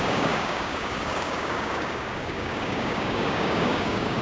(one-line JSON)
{"title": "Chenggong Township, Taiwan - Sound of the waves", "date": "2014-09-08 10:04:00", "description": "Sound of the waves\nZoom H2n MS +XY", "latitude": "23.13", "longitude": "121.40", "altitude": "1", "timezone": "Asia/Taipei"}